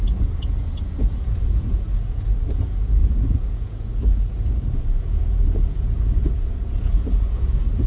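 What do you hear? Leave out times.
Car driving in city traffic.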